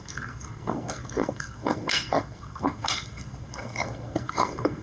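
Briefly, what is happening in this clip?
A person chewing and crunching crisp raw lettuce and herb leaves, a continuous run of small sharp crunches.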